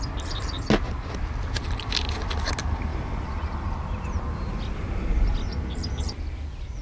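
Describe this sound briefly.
Hands handling fishing tackle and bait.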